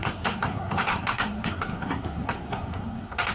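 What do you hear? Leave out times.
Light, irregular plastic clicks as the hook mechanism of a Thomas Motorized Cranky toy crane is worked by hand to lower the hook, over a low steady hum.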